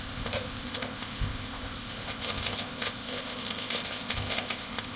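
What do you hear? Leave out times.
Philips masticating slow juicer running with a steady motor hum as its auger crushes celery stalks, giving a crackling, snapping crunch with a few sharp cracks.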